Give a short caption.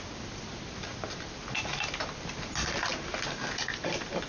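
Irregular small plastic clicks and taps from a cable connector and housing parts being handled inside a DJI Robomaster S1's gimbal.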